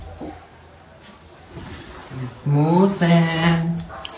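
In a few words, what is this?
voice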